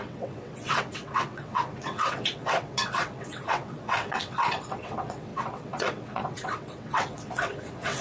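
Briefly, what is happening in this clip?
Close-miked eating sounds: wet chewing clicks from mouthfuls of noodle soup.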